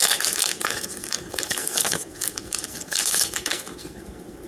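Wrapper of a Heritage High Number baseball card pack being torn open and crinkled by hand: bursts of crackling, loudest in the first second and again about three seconds in, dying away about four seconds in.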